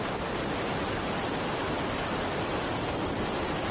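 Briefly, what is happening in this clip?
Heavy wind noise on a bike-mounted action camera's microphone during a fast road-bike descent at about 55 to 65 km/h, a steady, even rush.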